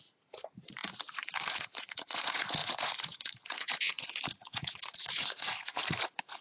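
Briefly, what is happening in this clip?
A sealed sports-card pack's wrapper being torn open and crinkled by hand: rough tearing and rustling in quick bursts.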